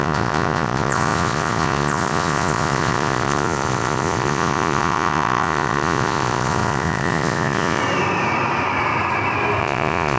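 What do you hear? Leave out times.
Loud, steady rushing rumble from a projection show's soundtrack played over speakers.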